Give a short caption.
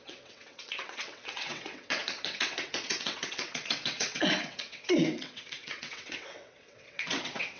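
Plastic hair-dye applicator bottle being shaken to mix the colour.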